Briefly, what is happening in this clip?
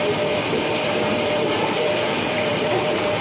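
CNC lathe taking a rough turning cut on a large spinning metal workpiece under flood coolant: a loud, steady noise of cutting and spraying coolant with a constant whine underneath.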